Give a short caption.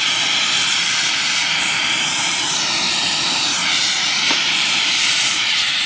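Oxy-fuel torch flame hissing steadily as it heats rusted bolts on a disc mower's cutter bar to free them.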